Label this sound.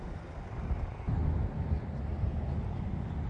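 traffic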